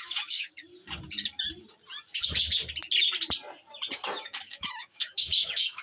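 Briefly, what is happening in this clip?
A flock of budgerigars chattering, many high-pitched chirps and warbles overlapping without pause, swelling into louder spells, with a few soft low thumps.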